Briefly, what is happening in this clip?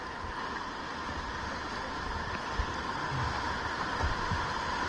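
Whitewater of a river rapid rushing and splashing, with wind buffeting the microphone in low thumps.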